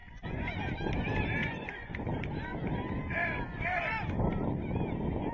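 Wind rumbling on the microphone, with a flurry of short, high, overlapping calls from about half a second in until near the end.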